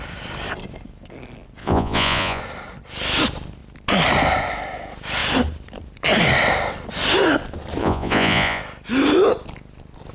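A man straining with physical effort: a run of loud, hoarse gasping breaths and groans, about one every second. The later ones end in grunts that fall in pitch.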